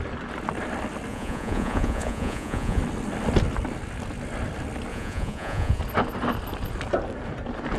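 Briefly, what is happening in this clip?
Fezzari La Sal Peak mountain bike riding over dirt and loose rock singletrack: tyres rolling over gravel and stones, with steady clicks and rattles from the bike.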